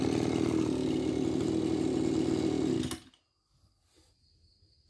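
Mitsubishi TL231 brush cutter's 23cc two-stroke engine running steadily at low speed, then cut off abruptly about three seconds in when it is switched off.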